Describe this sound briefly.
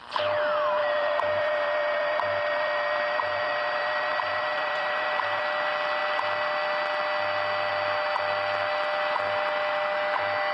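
General Electric World Monitor multiband transistor radio tuned on the 20-meter shortwave band.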